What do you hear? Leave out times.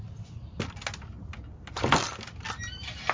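A door being opened to step outside: a few clicks and knocks.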